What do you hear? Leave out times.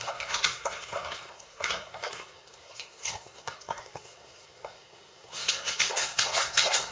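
Rapid plastic clicking and rattling as a dog noses and paws at the drawers of a Nina Ottosson Dog Casino puzzle to get at treats.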